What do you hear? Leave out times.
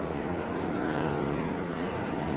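A pack of Moto3 racing bikes, each with a 250cc single-cylinder four-stroke engine, going past at racing speed. Several engines are heard at once, their pitch repeatedly rising and falling as they rev through gear changes and pass by.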